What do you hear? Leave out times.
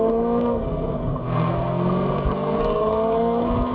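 Aston Martin V12 Vantage S's V12 engine and exhaust, modified with a power pack, heard close at the tail of the car. It cruises at steady revs.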